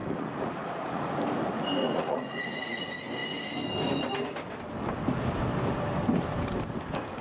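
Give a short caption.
Train wheels squealing on curved depot track.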